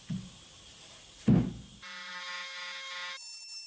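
A steel axe head is set down on a rubber bench mat: a light knock, then a heavier knock about one and a half seconds in. From about halfway a handheld rotary tool buzzes with a steady whine, shifting to a higher, pulsing buzz near the end as its fine engraving bit cuts into the steel.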